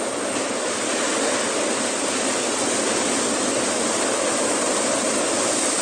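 Ocean surf breaking and washing over a rock shelf: a steady rushing hiss of white water that grows louder toward the end as a big wave crashes against the rocks.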